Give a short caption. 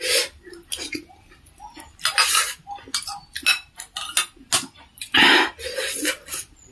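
Metal spoon and fork clinking and scraping against a ceramic soup bowl in short separate strokes, mixed with close-up chewing and eating mouth sounds of noodle soup.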